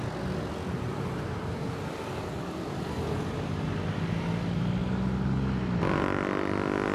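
City road traffic, with cars and motorcycles passing close by and a steady engine hum. About five and a half seconds in, a steadier engine tone with many overtones comes in suddenly.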